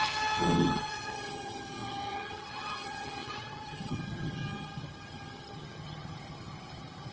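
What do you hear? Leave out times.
Steady high-pitched whine of a micro delta wing's tiny 8 mm electric motor spinning a direct-drive propeller.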